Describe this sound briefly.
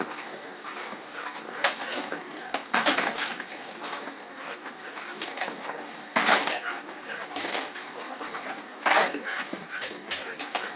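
German Shepherd vocalizing beside a running treadmill, over the treadmill's steady high whine, with several loud thumps.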